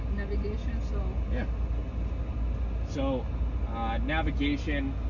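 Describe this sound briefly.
People talking quietly inside a car cabin, over a steady low rumble.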